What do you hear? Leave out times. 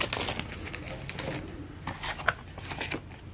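Clear plastic packaging sleeve crinkling as it is handled and pulled off the contents.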